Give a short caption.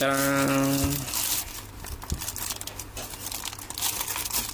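Black plastic shipping bag and rolled plastic wrap crinkling as they are pulled apart by hand, with scissors cutting through the plastic.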